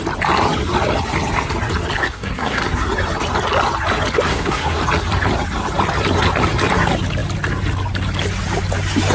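Floodwater swirling and gurgling down a street drain that has just been cleared of debris, with splashing as a gloved hand works in the water at the drain opening.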